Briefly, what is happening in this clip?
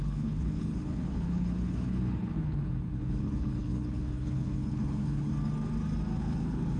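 1985 Toyota Land Cruiser engine heard from inside the cab while driving: it accelerates.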